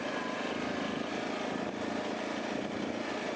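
Four-wheeler (ATV) running steadily while being ridden at speed, a continuous engine drone with a rushing noise over it.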